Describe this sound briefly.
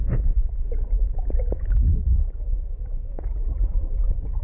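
Muffled underwater water noise picked up by an action camera's microphone below the surface: a dense low rumble of water moving around the camera.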